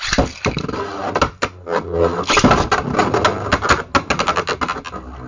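Plastic Beyblade launchers and tops being handled and readied: loud, close rattling and a fast run of sharp clicks, with one strong click near the end.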